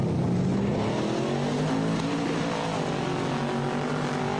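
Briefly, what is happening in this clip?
Mega mud truck engines revving up and easing off as they push through a mud pit.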